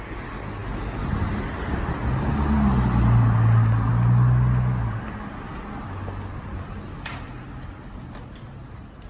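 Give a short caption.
A motor vehicle passing close by on a city street.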